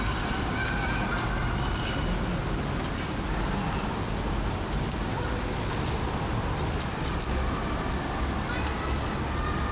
Sonyachnyy Bulʹvar, Slavutych, Kyivska oblast, Ukrajina - Humming power line vs crashing cockchafers in the housing estate
Kyivska oblast, Ukraine